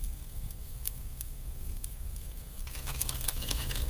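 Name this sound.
tinder fire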